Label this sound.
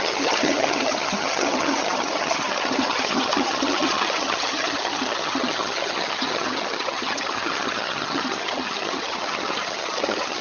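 stream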